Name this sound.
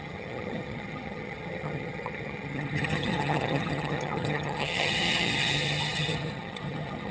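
scuba regulator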